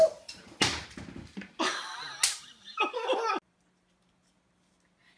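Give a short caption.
Two cats fighting.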